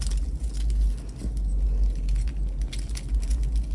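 Jewelry pieces being handled, with small irregular clicks and clinks of chains, beads and metal parts knocking together and light rustling.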